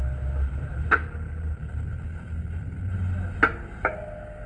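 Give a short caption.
Model Class 37 diesel locomotive's sound decoder playing a stationary engine idle through its loudspeakers: a low rumble that swells and eases over a steady hum.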